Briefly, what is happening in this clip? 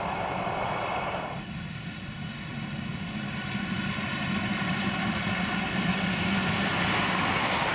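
Steam-hauled passenger train passing, its locomotives working under steam with a steady running noise.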